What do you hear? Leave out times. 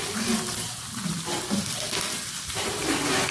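Rice cutlets shallow-frying in sunflower oil over a low flame.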